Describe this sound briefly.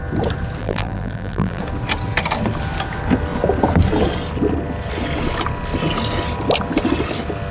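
Boat noise: a steady motor hum over water noise, with scattered sharp knocks and clicks.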